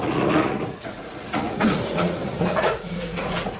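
Indistinct chatter of several people talking over one another, mixed with short knocks and clatter from wooden tables and chairs.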